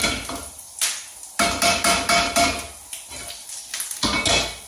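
Cumin seeds popping in hot oil in a frying pan: sharp, irregular pops, with a quick run of them about two seconds in. The popping is the sign that the seeds are cooked and the oil is flavoured and hot enough for the onions to go in.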